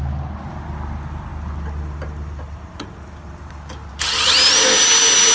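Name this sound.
impact driver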